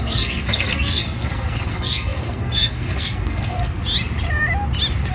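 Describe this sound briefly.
Wild songbirds chirping, many short high chirps coming one after another, over a steady low background rumble.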